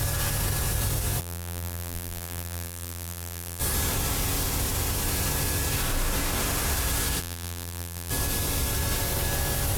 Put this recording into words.
recorded june 5, 2008. - project: "hasenbrot - a private sound diary"